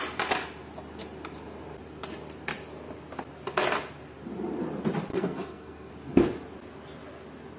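Metal cutlery clinking as spoons and forks are dropped and sorted by hand into a wooden drawer organizer: a run of sharp, separate clinks, then a softer rattle, then one louder thump about six seconds in.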